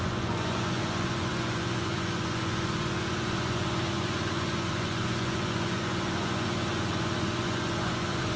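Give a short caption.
A Ryko Soft Gloss Maxx car wash running: a steady machine hum under the hiss of water spray.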